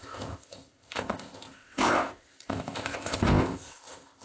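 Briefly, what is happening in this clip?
Cardboard shipping box being cut and torn open.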